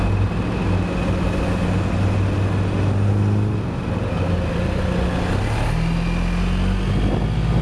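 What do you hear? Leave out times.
Suzuki Burgman 650 maxi-scooter's parallel-twin engine running steadily at low speed.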